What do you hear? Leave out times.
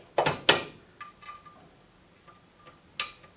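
Metal clicks and clinks of screws and a metal TV-mount bracket being handled as the screws are turned in by hand.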